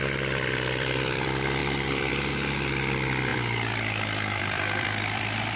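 Mahindra 575 DI XP Plus tractor's four-cylinder diesel engine running steadily under load as its cage wheels churn through a flooded, muddy paddy field, with water and mud splashing. The engine note drops slightly about three and a half seconds in.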